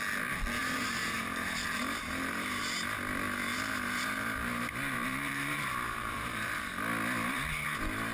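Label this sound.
dirt bike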